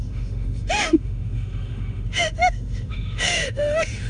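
A pug makes three short, breathy squeaking grunts about a second apart while being fed, over a steady low hum.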